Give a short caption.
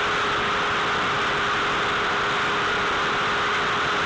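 Suzuki GSX-R1000 K7's inline-four engine held at high revs at a steady pitch while the bike runs at high speed. Loud wind rush overloads the microphone and almost buries the engine note.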